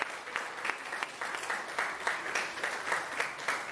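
Audience applauding: a steady run of many hand claps.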